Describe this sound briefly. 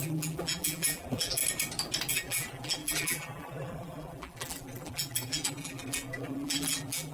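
Hand tools working on bolts: a ratchet wrench clicking quickly.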